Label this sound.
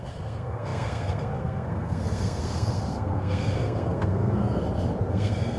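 breathing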